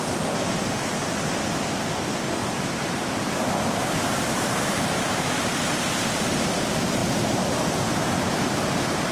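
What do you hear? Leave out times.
Ocean waves breaking on a beach.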